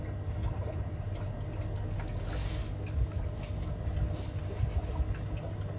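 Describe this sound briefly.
Aquarium water bubbling and trickling steadily from the tank's filter and air line, over a low hum, with scattered small drips.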